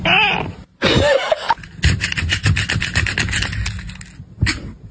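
A grooming brush scraping through a cat's fur in a fast run of short rasping strokes. Before the strokes come two short vocal sounds that waver up and down, and a single click follows near the end.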